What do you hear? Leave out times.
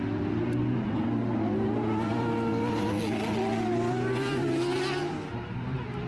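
Twin-engine Suzuki-powered autocross buggy racing on a dirt track, its engines revving hard, the pitch repeatedly climbing and dropping as it accelerates and lifts through the corners.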